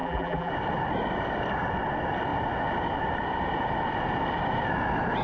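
Whitewater rapids of a concrete whitewater course rushing steadily around the kayak, picked up by a helmet-mounted action camera. A brief surge of hiss comes near the end.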